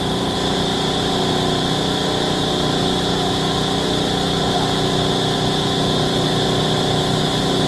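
Steady background drone: a low, even mechanical hum with several fixed tones, like a distant engine idling, under a high, even insect buzz. No calls from the monkeys.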